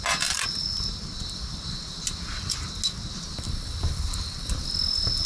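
A metal mug set down on a thin metal sheet with a couple of sharp clinks right at the start, then a few small pops and crackles from a wood campfire. Behind them a steady high insect trill comes and goes.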